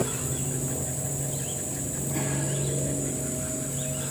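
Steady, high-pitched insect drone outdoors, with a low steady hum underneath.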